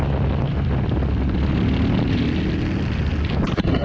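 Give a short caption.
KTM 500 single-cylinder four-stroke dirt bike engine running under way, with wind rushing over the microphone.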